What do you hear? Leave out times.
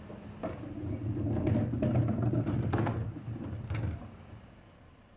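Mercedes refuse truck's Zoeller rear bin lift emptying wheelie bins: plastic bins clatter and bang against the lift and hopper.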